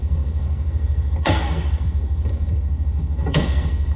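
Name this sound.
clicks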